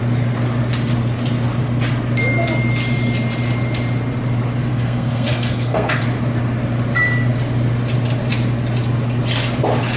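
A steady low hum, with a few knocks and clatters of kitchen items being handled, one about five and a half seconds in and another near the end.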